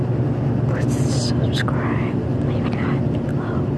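A person whispering softly in short phrases close to the microphone, over a steady low hum.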